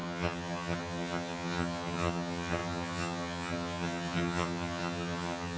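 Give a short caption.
Automatic tableware-set (cutlery and napkin) packing machine running.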